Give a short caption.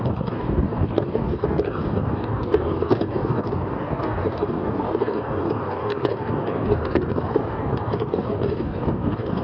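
Wind buffeting a bicycle-mounted camera's microphone over the steady rumble of riding on a rough cycle-lane surface, with frequent small knocks and rattles from bumps in the path.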